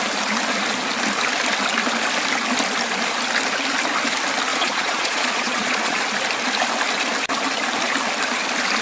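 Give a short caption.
A small stream of water falling steadily into a pool, a constant splashing trickle with no change.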